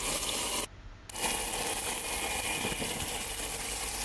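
Fish fillets sizzling steadily in olive oil in a frying pan on a camping gas stove. The sizzle drops out briefly about a second in, then carries on.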